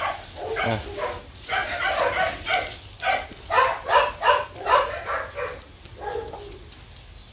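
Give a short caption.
A H'Mong bobtail dog makes short, quickly repeated vocal sounds in several bouts while its mouth is held open.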